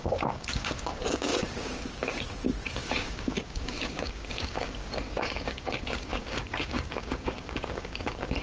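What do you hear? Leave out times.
Close-miked eating sounds of a man eating rice and curry with his hand: steady chewing with many short, wet clicks, and his fingers mixing rice on a steel plate.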